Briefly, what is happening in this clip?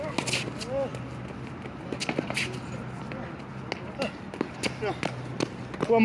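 Tennis rally on a hard court.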